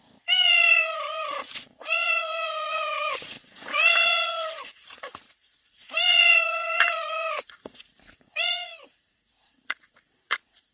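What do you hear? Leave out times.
Kitten meowing over and over, about a dozen short rising-and-falling calls with pauses between, and a few sharp knocks in between.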